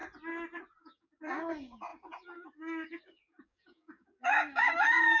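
Fowl clucking in a few short calls, then, about four and a half seconds in, a rooster starts a long loud crow.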